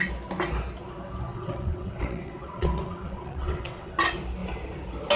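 Utensils clinking and knocking against a metal cooking pot as raw chicken pieces are handled in a wet masala paste: a handful of separate knocks, the loudest near the end, over a low steady hum.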